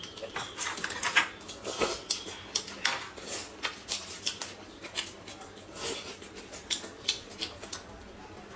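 Close-miked eating sounds: mouth smacks and chewing of a steamed bun, with a plastic spoon scraping and tapping inside a yogurt cup, making an irregular run of small clicks.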